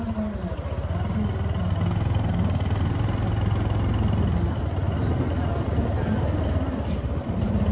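Small motorbike engine running steadily at low speed, a constant low hum under rushing noise.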